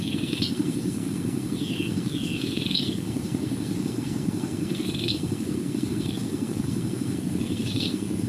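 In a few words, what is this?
animal chirps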